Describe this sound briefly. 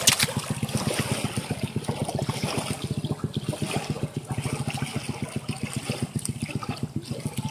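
Shallow river water running and trickling over stones, with splashing as a baby monkey is dipped and washed in it by hand.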